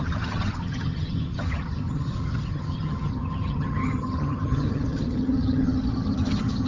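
Outdoor riverbank ambience: a low steady rumble with faint bird chirps scattered through it.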